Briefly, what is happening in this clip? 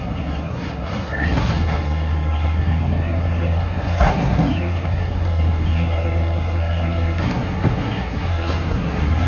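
Garbage truck's diesel engine running steadily, its revs rising and falling again and again as the truck creeps along the street between bins, with a few sharp clunks along the way.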